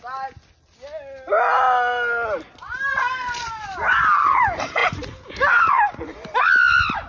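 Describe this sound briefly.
Young girls' play-acted screams.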